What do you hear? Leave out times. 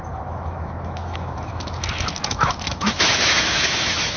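Retriever bounding through a pile of dry fallen leaves.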